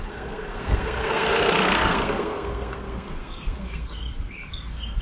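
A bicycle rolling past on an asphalt road, its tyre noise swelling to a peak about one and a half seconds in and then fading, over a low wind rumble on the microphone. A few short bird chirps follow near the end.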